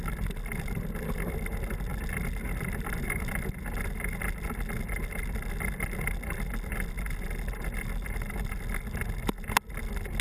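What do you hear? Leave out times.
Steady low rumble of wind and motion on the microphone of a camera riding on a mountain bike, with the rattle of the bike over a gravel dirt track giving many small clicks and knocks.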